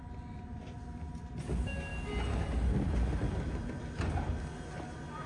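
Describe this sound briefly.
Subway train standing at a station with a steady electrical hum.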